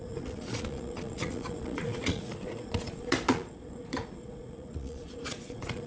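Tarot and oracle cards being handled on a table: an irregular string of light clicks and taps as cards are laid down and the next one is drawn from the deck, the sharpest snap about three and a half seconds in.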